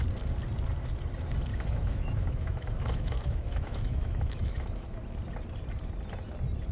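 Steady low rumble of a vehicle on the move, road and engine noise with some wind buffeting.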